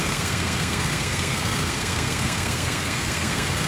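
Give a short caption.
Vintage tractor engine running steadily as it pulls a plough.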